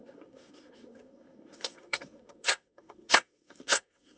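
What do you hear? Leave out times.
Workshop handling sounds: irregular sharp clicks and knocks of tools and parts.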